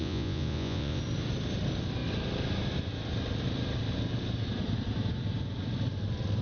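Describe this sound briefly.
Quad bike engine running under way, with wind noise on the microphone.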